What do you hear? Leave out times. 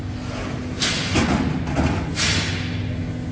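Hydraulic pump of a Bystronic Xpert 320 CNC press brake humming steadily. Sudden clatters of a large steel chequer plate sheet scraping and knocking against the machine as it is slid into place.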